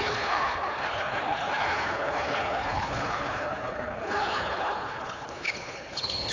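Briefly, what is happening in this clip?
Badminton being played in a large gymnasium: sharp racket hits on the shuttlecock now and then, and shoes on the wooden court floor, under steady background voices of players talking.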